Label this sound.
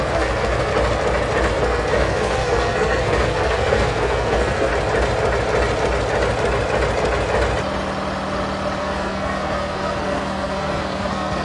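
diesel locomotive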